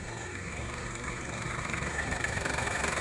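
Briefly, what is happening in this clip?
A motor vehicle's engine idling with a steady, rapid low pulsing, growing gradually louder.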